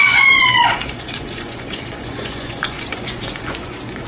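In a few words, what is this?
rooster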